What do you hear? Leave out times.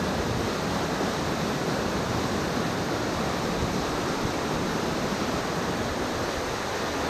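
Whitewater rapids rushing steadily over a rocky drop in a river.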